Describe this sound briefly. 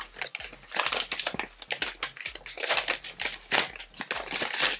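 Brown kraft-paper wrapping crinkling and crackling in irregular bursts as a parcel is handled and its tape peeled off.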